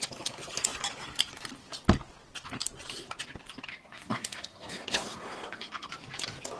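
Eating sounds at a meal table: chopsticks and a spoon clicking against bowls, plates and a glass mug, with chewing and sips of soup in between, and one louder knock on the table about two seconds in.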